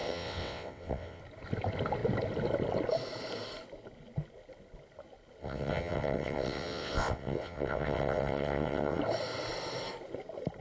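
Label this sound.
scuba regulator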